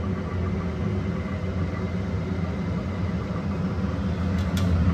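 Steady low rumbling hum of a kitchen background, with a few light metallic clicks near the end, like a spoon touching a steel plate.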